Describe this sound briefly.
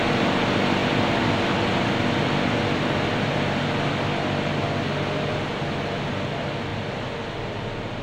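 Steady machine hum and hiss of large fan or air-handling plant running in the hangar.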